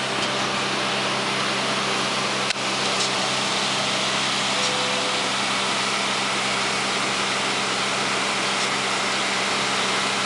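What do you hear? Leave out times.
Modified R44 subway cars standing at the platform: a steady hiss of air with a low, even hum from the cars' equipment underneath.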